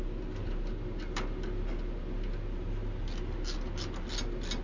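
Steady low machine hum, with sharp metallic clicks and clinks of nuts, bolts and a sheet-metal frame being handled. The clicks come a few at a time at first, then thick and fast over the last two seconds.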